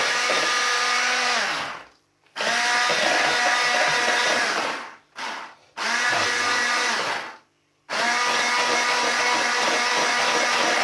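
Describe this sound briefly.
Electric hand blender with a whisk attachment running steadily as it whips powdered whipped-cream mix in a plastic bowl.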